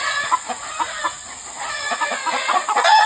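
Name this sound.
chicken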